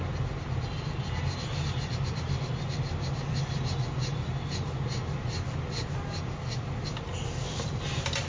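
Water-colour marker tip scratching on paper in quick short strokes while colouring in, over a steady low hum. One sharp click comes near the end.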